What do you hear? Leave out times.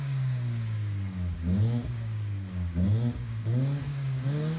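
2013 Ford Focus's four-cylinder petrol engine heard through an aftermarket axle-back exhaust with dual tips, idling steadily.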